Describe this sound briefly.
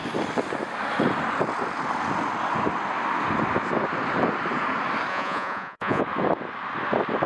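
A jet airliner's engines running, a steady noise, with gusty wind buffeting the microphone throughout.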